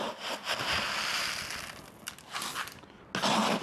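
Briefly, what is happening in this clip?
Small-grain volcanic rock poured from a scoop into a plastic bucket of potting mix, a rattling pour of gravel.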